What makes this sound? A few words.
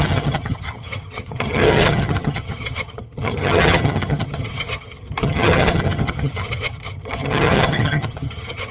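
lawnmower engine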